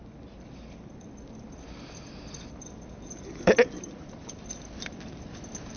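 A dog gives a short double bark about three and a half seconds in, over quiet outdoor background; a run of light clicking and jingling follows.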